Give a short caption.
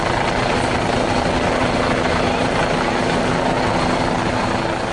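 Helicopter flying low overhead: steady rotor and engine noise with a fast beating in the low end.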